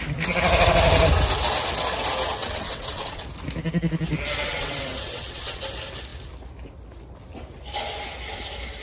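Zwartbles ewes bleating for their feed: a longer call about half a second in and a shorter one about three and a half seconds in, over a rustling hiss as feed is tipped from a bucket.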